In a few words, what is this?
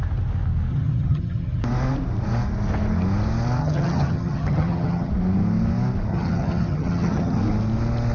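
car engine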